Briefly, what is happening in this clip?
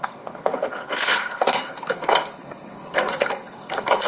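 Plasma-cut steel plates and braces clinking and knocking against each other and a steel workbench as they are stood up and fitted together by hand. Irregular sharp clanks with pauses between.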